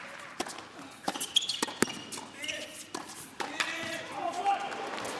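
Scattered sharp knocks of a tennis ball bouncing on an indoor hard court, over a low murmur of crowd voices in a large hall.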